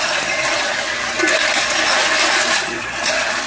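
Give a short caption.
Shrimp scampi cooking in butter and garlic in a pan, a steady sizzle. Frequent sharp clicks of a utensil or pan sound through it.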